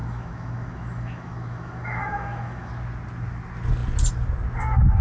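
Three short animal calls, about two and a half seconds apart, with faint high chirps of small birds from about three and a half seconds in. A low, gusty rumble comes in at the same time and becomes the loudest sound near the end.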